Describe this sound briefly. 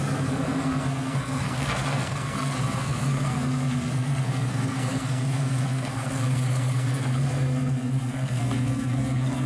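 A classic car's engine idling with a steady low tone.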